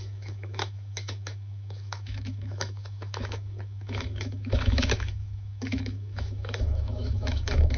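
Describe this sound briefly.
Small clear plastic parts bags of a Lego light kit crinkling and rustling as they are handled.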